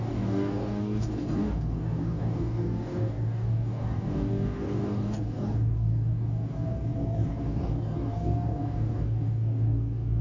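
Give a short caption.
Rally car engine heard from inside the cockpit at full effort.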